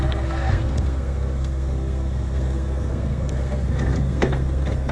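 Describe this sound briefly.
Kubota KX057-5 mini excavator's diesel engine running steadily, with scattered short knocks and clicks over it.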